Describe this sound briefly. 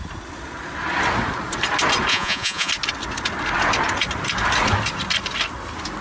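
Hydraulic trolley jack moved into place under the rear axle beam with a quick run of metallic clicking.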